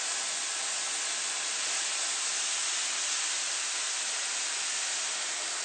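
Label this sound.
steam locomotive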